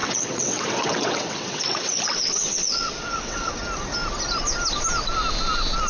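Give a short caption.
Canoe paddle strokes swishing through lake water a few times, slowly. Several birds sing over them.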